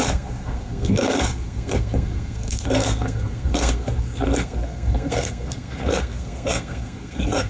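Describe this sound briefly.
Close-miked eating sounds: chewing and mouth-smacking on grilled chicken and steamed cabbage eaten by hand.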